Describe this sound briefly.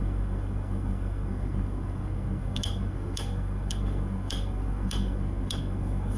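Close-miked ASMR mouth sounds.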